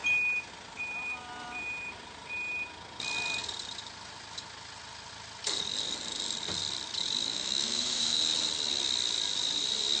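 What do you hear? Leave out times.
Flatbed tow truck unloading a van.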